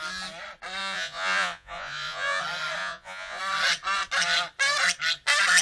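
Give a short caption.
A flock of domestic Chinese geese honking loudly and almost without pause, many short calls overlapping, broken by a few brief gaps.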